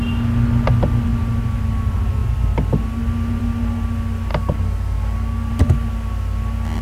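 Steady background hum with a constant low tone and a fainter wavering whine. Over it come a few sharp computer-mouse clicks, mostly in quick pairs, as a command is copied, right-click pasted and run.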